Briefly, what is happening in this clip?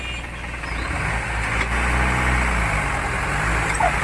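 JCB 3DX backhoe loader's diesel engine running steadily while the backhoe arm works, with a few short knocks.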